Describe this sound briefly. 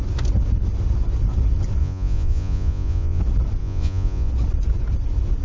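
Toyota AE86 Corolla driving at steady speed on an expressway: a constant low engine and road rumble.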